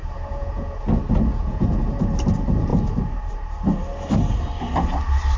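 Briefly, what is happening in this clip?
Hand tools clinking and knocking on a generator's sheet-metal enclosure as the panel screws are worked with a screwdriver. There are scattered sharp clicks.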